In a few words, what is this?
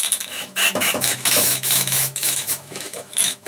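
spray can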